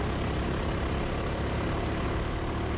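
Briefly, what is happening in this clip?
Sodi RT8 rental go-kart's single-cylinder four-stroke engine at racing speed, heard onboard.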